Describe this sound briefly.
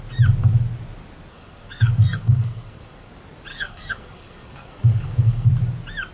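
Young crimson rosella pecking seed from a bowl right at the microphone, its beak knocking in irregular clusters of dull low thumps.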